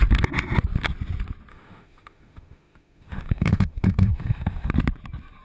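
Two bursts of rumbling and knocking on the microphone of a handheld pole-mounted camera as it is handled, the first just after the start and the second past the middle, each about a second and a half long.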